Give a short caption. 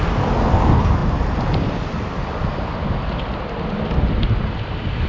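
Wind buffeting the microphone of a camera on a moving bicycle, an uneven low rumble over rushing road noise.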